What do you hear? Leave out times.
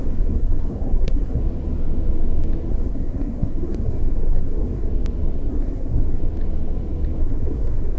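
Steady low background rumble, with a few faint sharp clicks scattered through it.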